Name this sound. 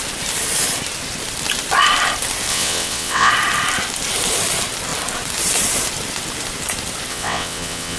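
sizzling food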